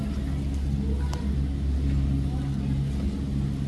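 Gondola lift station machinery running, a steady low drone and hum, as a cabin moves slowly through the station. A single sharp click about a second in.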